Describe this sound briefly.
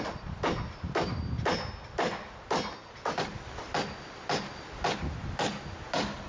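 Claw hammer driving 3½-inch galvanized spiral nails into deck beam timbers, tacking them into place.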